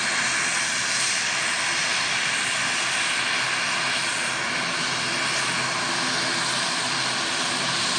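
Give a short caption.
Twin Pratt & Whitney PW127M turboprop engines of an ATR 72-600 running steadily at taxi power while the aircraft taxis: a constant propeller drone made of many steady tones layered together.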